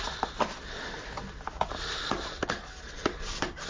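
Plastic bait box being handled and its lid pressed on: a string of sharp clicks and taps over a light rustle, the sharpest two a little past the middle.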